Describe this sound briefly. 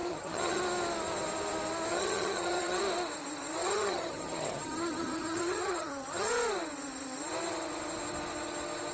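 ZMR 250 racing quadcopter's brushless motors and propellers whining, heard from its onboard camera.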